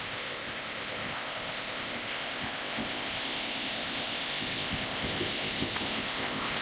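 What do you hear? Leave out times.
Waterfall, Giessbach Falls.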